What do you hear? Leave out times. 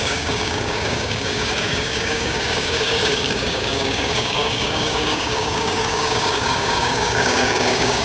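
Model streetcar running along a garden railroad track.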